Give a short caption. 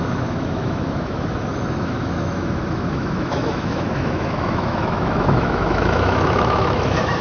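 Sightseeing tour boat under way: its engine drones steadily under the wash of water and wind.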